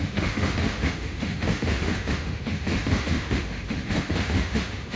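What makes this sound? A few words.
train wheels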